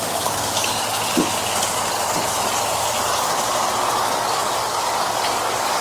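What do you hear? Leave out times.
Steady splashing of water falling from a table's waterfall spillway into a small rock-lined pond.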